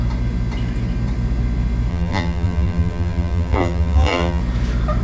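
Glass hydrometer being lowered into a tall glass cylinder of liquid, giving a few light glassy clicks and taps, the louder ones in the last two seconds.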